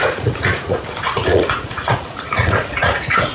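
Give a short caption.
Two French bulldogs chewing food taken from a hand and smacking and licking their lips, a faint run of small irregular clicks and smacks.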